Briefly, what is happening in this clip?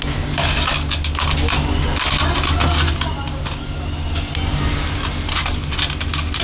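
Stiff clear plastic blister pack being handled and gripped.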